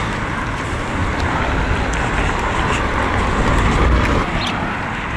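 City street traffic noise: a steady hiss with a low rumble that builds to its loudest about three and a half seconds in, then drops away.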